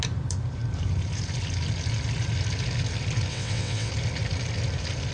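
Custom PC water-cooling loop gurgling and trickling as its DDC pump starts circulating coolant and pushes air bubbles through the slim radiators, over a steady low hum. A couple of short clicks come about half a second in.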